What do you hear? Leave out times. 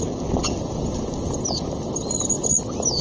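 A flock of red-browed finches calling with many short, high-pitched notes over a soft patter of pecking and shuffling in seed husks.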